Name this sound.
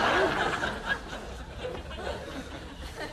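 audience laughter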